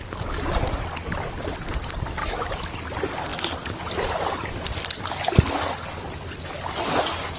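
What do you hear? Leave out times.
Kayak paddling: the paddle dips and splashes and water washes around the hull.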